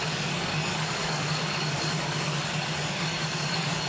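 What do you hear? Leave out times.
The F-5E Tiger II's twin General Electric J85 turbojets running steadily at low ground power, a constant roar with a high whine over it.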